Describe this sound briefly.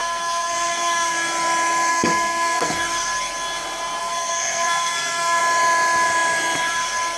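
Handheld window vacuum running with a steady whine as it is drawn across a wet blackboard.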